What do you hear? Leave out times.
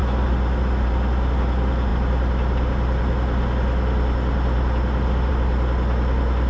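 Steady rumble of a narrow-gauge steam train running along the track.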